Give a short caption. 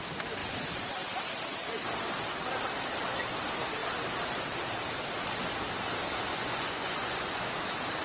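Man-made waterfalls pouring down a rock face into a pool: a steady rush of falling water.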